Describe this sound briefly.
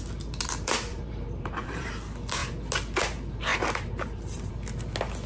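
Packaging being unwrapped and opened by hand: scattered sharp crinkles, clicks and snaps.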